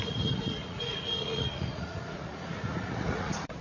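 A distant vehicle horn tooting twice in the first second and a half, a steady high tone, over low outdoor traffic rumble.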